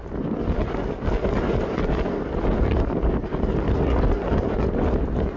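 Wind buffeting the microphone on the deck of a moving ferry: a low rumble that swells and dips.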